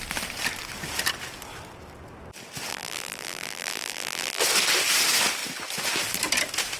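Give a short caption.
Crunching and crackling of dry twigs and forest litter, in several irregular bouts of dense clicks and rustle with quieter gaps between them.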